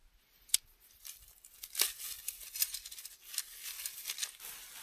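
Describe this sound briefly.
Nylon tent fabric and stuff sacks rustling and crinkling as a lightweight backpacking tent is unpacked and shaken out, with scattered sharp clicks and knocks of poles and pegs being handled.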